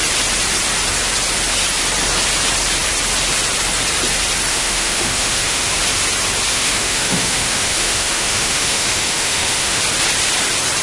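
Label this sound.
static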